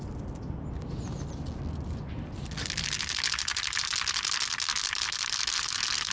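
Montana spray paint cans being shaken, the mixing balls inside rattling in a rapid run of clicks that starts about two and a half seconds in.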